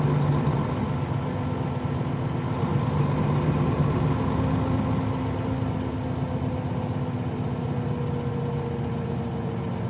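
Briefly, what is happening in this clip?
Diesel engine of a Nissan Diesel KL-UA452MAN city bus running steadily, its note drifting gently up and down in pitch.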